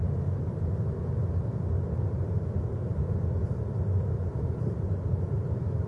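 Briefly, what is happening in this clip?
Steady low rumbling outdoor background at a beach, with no distinct events.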